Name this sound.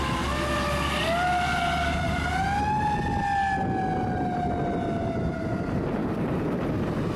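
siren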